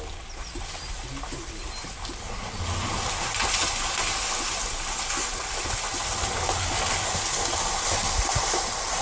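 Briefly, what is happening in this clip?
Water splashing and sloshing as wolves and a cow moose with her calf thrash through a shallow pond, over a steady hiss. A few sharp clicks and low thumps break through.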